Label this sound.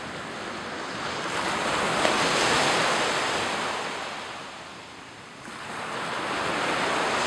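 ocean waves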